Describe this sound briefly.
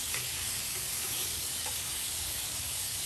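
Ribeye steak sizzling steadily on a hot flat-top griddle, with a few light taps and scrapes of a metal chopper and spatula against the griddle.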